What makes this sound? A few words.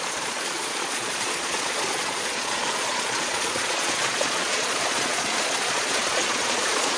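stream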